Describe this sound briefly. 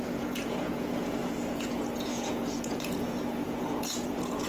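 A person eating close to the microphone: chewing noodles and biting crisp raw cucumber slices.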